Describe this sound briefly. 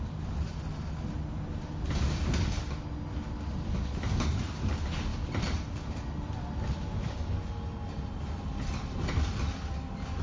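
ADL Enviro350H bus engine running hard, heard from inside the saloon: a steady low drone with a whine that drifts in pitch, and scattered knocks and rattles from the bodywork. The uploader calls the engine thrashy and unhealthy.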